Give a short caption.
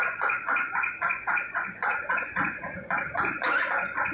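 Budgies feeding beak to beak.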